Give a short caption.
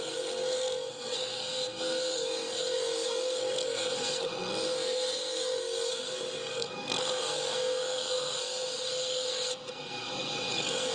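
Pen blank being shaped on a spinning mini wood lathe: a continuous rasping scrape of the work against the turning blank, broken by several short pauses as the hands come off, over a steady motor hum.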